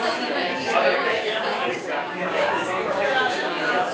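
Indistinct chatter: several people talking at once in a room, with no single voice clear enough to make out words.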